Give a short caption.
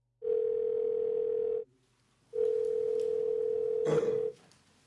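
Telephone ringing (ringback) tone of a call being placed, heard on the line.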